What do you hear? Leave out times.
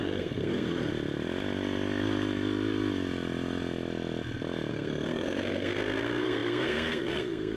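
Yamaha YFZ450 quad's single-cylinder four-stroke engine running under throttle, its pitch rising and falling as it revs.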